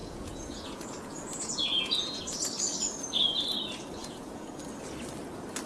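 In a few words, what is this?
songbird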